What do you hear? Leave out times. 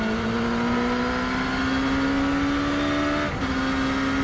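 Race car engine heard from inside an open cockpit at track speed, under a rush of wind.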